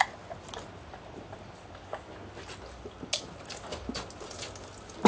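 Beer being shotgunned from cans: quiet gulping and swallowing with scattered small clicks and splashes, then a louder burst near the end.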